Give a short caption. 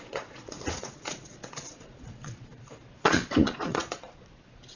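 Small plastic zip bags of diamond painting drills crinkling and rustling in the hands.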